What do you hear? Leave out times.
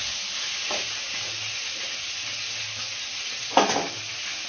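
Hot oil sizzling steadily in a kadai on a gas flame as food fries and is stirred with a wooden spatula.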